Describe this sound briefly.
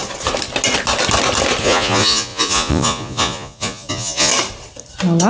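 Soft semolina-and-flour dough being mixed in a stainless steel bowl by hand and spatula.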